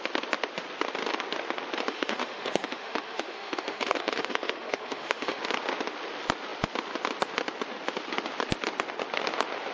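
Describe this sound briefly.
Aerial fireworks display: a dense, continuous crackling of many small bursts, with a few louder single bangs scattered through it.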